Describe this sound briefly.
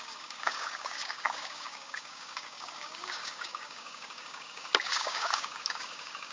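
Muddy water splashing and sloshing as people wade and bail with a basin in a shallow ditch.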